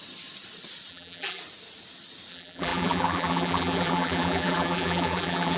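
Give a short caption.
Gas-oxygen burner flames of an ampoule filling and sealing machine hissing softly, with a few light clicks.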